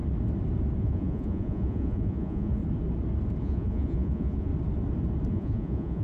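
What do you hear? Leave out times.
Steady cabin noise inside a Boeing 737 MAX 8 on final approach: an even, low rumble of its CFM LEAP-1B engines and the airflow past the fuselage, with no changes.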